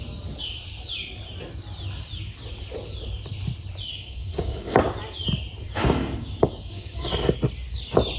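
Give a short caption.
Kitchen knife chopping onion on a wooden cutting board.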